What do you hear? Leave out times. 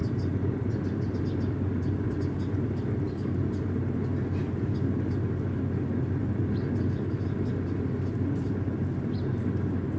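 A steady low rumble with a faint hum runs throughout. A few light knocks come from a wooden spatula against an aluminium pan as the stir-fry is turned.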